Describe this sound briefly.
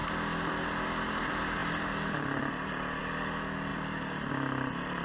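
Vehicle engine running steadily under way on a rough track, its note dropping briefly a few times as the throttle eases or gears change, over steady tyre and wind noise.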